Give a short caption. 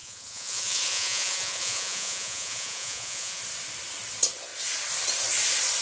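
Dried fish and spice paste sizzling in hot oil in a metal wok, with a spatula stirring and scraping against the pan in scattered clicks.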